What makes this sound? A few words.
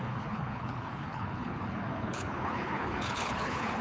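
background noise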